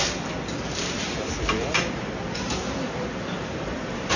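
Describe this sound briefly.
Busy indoor ambience.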